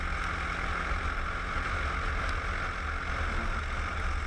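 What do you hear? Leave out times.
Racing kart's engine running steadily at speed, heard close up from on board, with a constant rushing noise.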